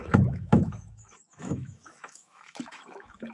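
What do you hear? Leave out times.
Paddle strokes of a solo-paddled H2O Prospector canoe on calm water.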